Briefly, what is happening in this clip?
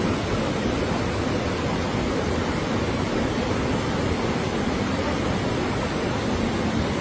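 Muddy floodwater rushing down a slope in a steady torrent, with heavy rain falling.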